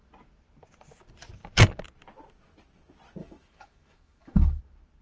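Scattered clicks and knocks: a sharp click about one and a half seconds in, and two dull thumps near the end.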